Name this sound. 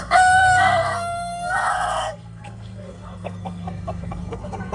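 rooster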